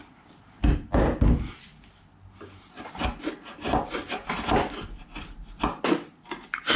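Bench chisel paring oak by hand: three loud, sharp knocks about a second in, then a run of short scraping cuts.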